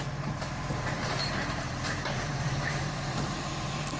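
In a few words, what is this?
garbage truck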